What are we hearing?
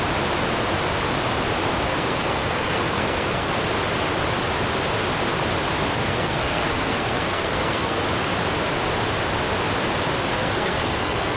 Waterfall / Dam / River in Suburbs
This is recorded at Droescher's Mill in Cranford NJ. The local dam used to power a waterwheel. The wheel is no longer in operation but it's still a nice relaxing spot. A little waterfall is in the foreground, a big waterfall (the dam) is in the background, and the sounds of traffic are audible faintly.
It can be played as a loop.
Zoom XYH-5 > Zoom F1 Field Recorder
ambient, creek, current, field-recording, loop, river, water, waterfall